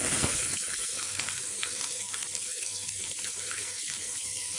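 Chopped onions hitting hot oil in a kadai: a sudden sizzle as they go in, settling into a steady frying hiss with small crackles.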